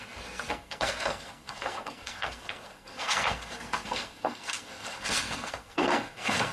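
Hands handling a 3D-printed model aircraft wing on a workbench: irregular rubbing, rustling and light knocks, with a sharper knock about five and a half seconds in.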